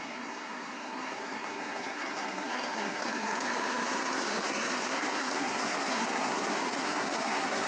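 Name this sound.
sprint car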